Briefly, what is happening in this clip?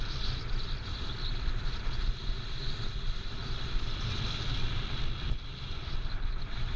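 Mountain cart rolling fast down a gravel track: a steady low rumble and crunch from the wheels on the gravel, mixed with wind, muffled by the camera's waterproof housing.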